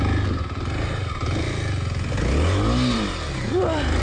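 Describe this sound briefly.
Kawasaki KLX250 trail bike's single-cylinder four-stroke engine running at low revs over rough ground, the note rising and falling with the throttle.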